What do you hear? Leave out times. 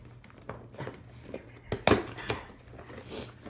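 Crinkling and rustling of a gift box and its wrapping being opened and handled, with scattered sharp crackles.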